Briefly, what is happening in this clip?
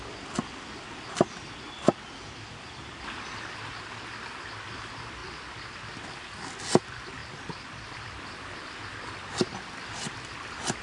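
Cleaver chopping vegetables on a wooden board.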